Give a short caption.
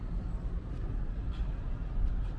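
Car driving slowly in town traffic, heard from inside the cabin: a steady low engine and road rumble with a few faint ticks.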